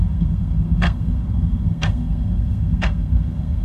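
Clock ticking steadily, one sharp tick a second, over a low steady hum.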